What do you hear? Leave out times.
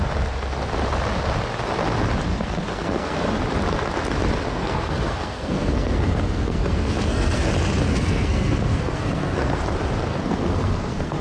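Heavy rain and strong wind: a steady, loud rushing noise with a low rumble, swelling slightly now and then.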